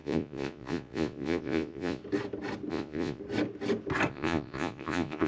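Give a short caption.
Screw being driven into a boat rod holder's mounting flange with a T-handle Allen key.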